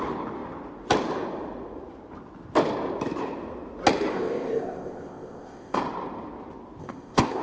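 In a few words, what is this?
tennis ball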